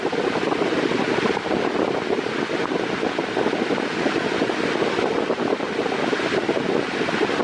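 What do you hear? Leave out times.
Mondial Turbo Pro-55 pedestal fan running with its original 50 cm five-blade propeller: a steady rush of air, with the airstream buffeting the microphone.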